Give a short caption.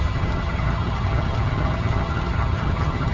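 WM210V variable-speed bench lathe running steadily with its motor and spindle turning a chuck holding a threaded rod.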